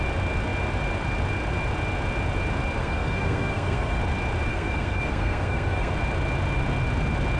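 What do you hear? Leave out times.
Steady cabin noise inside a powered Boeing 747 Shuttle Carrier Aircraft.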